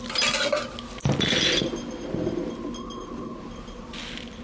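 Foley crunches and clinks of broken glass: three crunches, the loudest with a sharp start about a second in, and small pieces tinkling between them. A faint steady hum runs underneath.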